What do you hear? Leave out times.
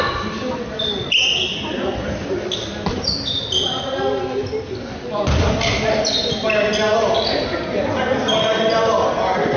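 Basketball bouncing on a hardwood gym floor during live play, mixed with players' and spectators' shouts, all echoing in the gym.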